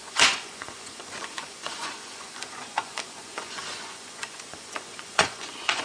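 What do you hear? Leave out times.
Sony Vaio F-series laptop keyboard being pried up by hand from its plastic frame: sharp plastic clicks and snaps as it comes loose.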